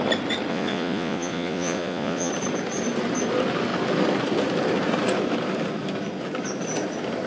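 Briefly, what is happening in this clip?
OO-gauge model train (an electric locomotive hauling goods wagons) running along the track, a steady rattle with frequent clicks of the wheels over rail joints and points.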